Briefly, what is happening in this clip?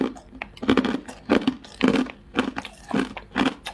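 Ice cubes coated in matcha powder being bitten and crunched in the mouth, in dense runs of loud, sharp crunches.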